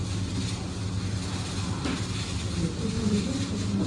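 Steady background hiss with a low hum and no distinct sound event; faint voices come in near the end.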